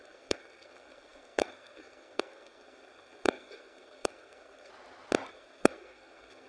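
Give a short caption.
Fingertips tapping and scraping a stainless steel plate while gathering the last rice and dal by hand.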